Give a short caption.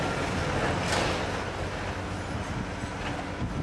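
Hydraulic excavator's diesel engine running steadily as it demolishes a brick wall.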